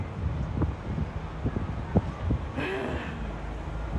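Wind buffeting the microphone of a camera on a slingshot-ride capsule: a steady low rumble with scattered clicks. A brief vocal sound from a rider comes about three seconds in.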